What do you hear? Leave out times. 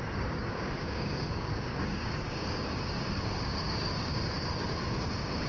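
Boeing 787-8 Dreamliner's jet engines at taxi power as the airliner rolls past.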